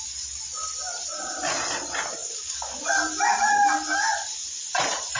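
A rooster crowing once, a single call of a little over a second about halfway through. A couple of sharp clicks near the end.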